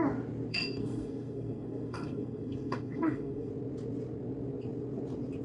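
Two short, high, rising squeaky vocal sounds about three seconds apart, over a faint steady low hum. Between them come a few light clicks and clinks of utensils on a bowl and a cutting board, the sharpest about half a second in.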